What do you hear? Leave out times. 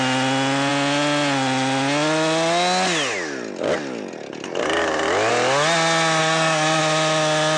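Two-stroke gas chainsaw running hard while cutting through a log, its engine pitch sagging briefly again and again as the chain bites under load.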